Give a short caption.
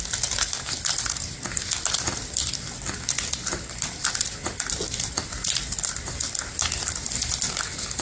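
Dense, irregular crackling: many small sharp clicks, with no chirping.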